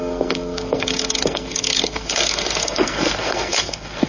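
Clicking and rattling of a hand-worked mechanism, over a steady hum that stops about two seconds in, with a rustling hiss in the middle.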